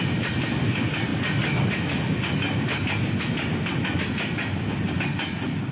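Train passing at speed, its coach wheels clattering rapidly over rail joints amid a steady rumble and hiss, easing slightly near the end as it draws away.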